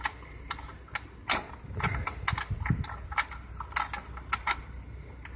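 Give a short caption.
Scattered light clicks and taps, irregular, from a hand working at hoses and fittings in a tractor's engine bay.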